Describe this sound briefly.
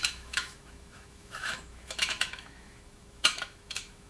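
Light metal clinks and knocks.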